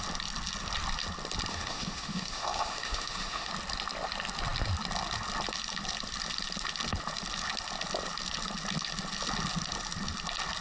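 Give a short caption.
Underwater ambience on a coral reef, heard through the camera's housing: a steady water hiss with many scattered sharp clicks and an occasional low swoosh of water movement.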